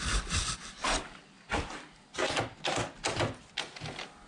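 A string of about ten irregular knocks and clatters, spread over a few seconds with short quiet gaps, as tools are handled against a wall.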